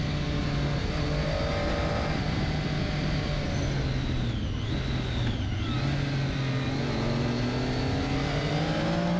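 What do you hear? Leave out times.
Triumph Daytona 675's three-cylinder engine running on the move.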